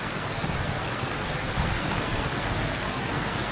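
Steady background noise, an even hiss over a low rumble, with no distinct events.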